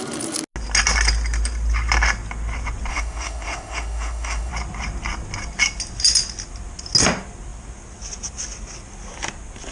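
Hand work on the crankcase-splitting puller and the motorcycle engine's metal cases: a run of even, sharp metallic clicks, about four a second, then a few louder metallic clinks and knocks about five and a half and six and a half seconds in.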